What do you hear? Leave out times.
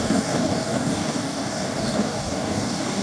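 Handheld butane gas torch burning steadily, its flame blowing down onto scrap lead in a pot on a portable gas stove to speed the melting; a steady rushing flame noise with a low rumble.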